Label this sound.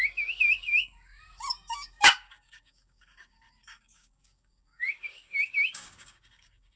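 dog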